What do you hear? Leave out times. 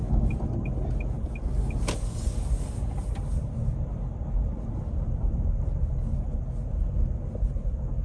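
Road rumble inside a slowing car's cabin.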